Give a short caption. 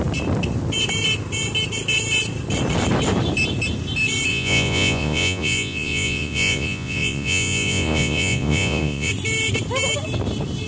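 Motorcycle engines running in a moving convoy, with many short horn toots repeated in quick succession through the first two-thirds.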